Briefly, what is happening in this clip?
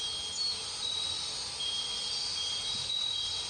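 Japanese glass wind bell (fūrin) ringing with short, clear, high tones, struck again and again at irregular moments.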